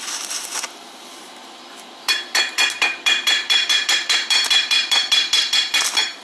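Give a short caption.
Stick arc welding on steel bars.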